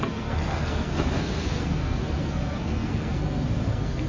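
Steady low rumble of street traffic and motorbike engines, with a soft knock or rustle about a second in.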